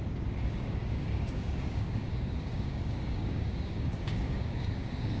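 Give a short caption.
Steady low rumble of a Shinkansen bullet train running at speed, heard from inside the passenger car.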